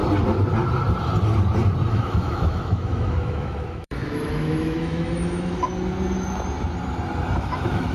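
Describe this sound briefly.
Melbourne A-class and E-class trams running on street track: steel wheels rumbling and clattering over the rails and points through the junction.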